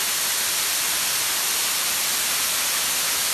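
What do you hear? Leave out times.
Water rushing steadily over rocks in a forest stream cascade and waterfall.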